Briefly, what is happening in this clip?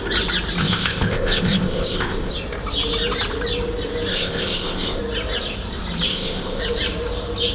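A cage of budgerigars chattering: continuous quick chirps and warbles.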